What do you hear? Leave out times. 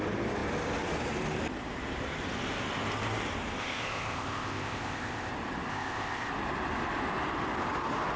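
City road traffic: double-decker buses and cars passing close by.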